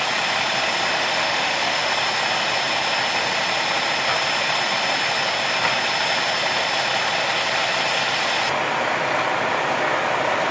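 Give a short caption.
Steady mechanical roar of fire apparatus running at the scene.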